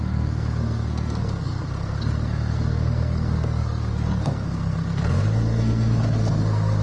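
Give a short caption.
Case 580 Super H backhoe loader's diesel engine idling steadily.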